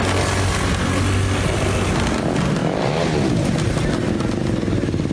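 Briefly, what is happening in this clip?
Motorcycle engine running while riding along a road, its note shifting in steps, with indistinct voices over it.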